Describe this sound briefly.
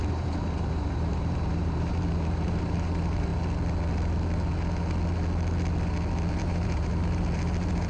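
Truck engine and road noise heard inside the cab while cruising: a loud, steady low drone.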